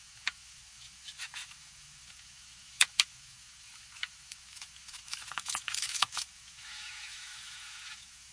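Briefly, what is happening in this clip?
Food-preparation handling sounds.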